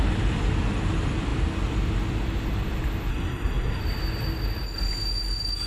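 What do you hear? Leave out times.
V/Line locomotive-hauled passenger carriages rolling past a platform and slowing to a stop.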